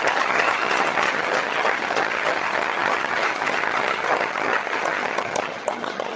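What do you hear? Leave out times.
Audience applauding: many hands clapping, starting suddenly, holding steady.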